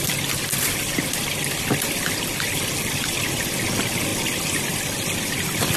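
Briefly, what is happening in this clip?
Stream water trickling steadily, with scattered sharp snips and rustles of hand pruning shears cutting back brush on the bank.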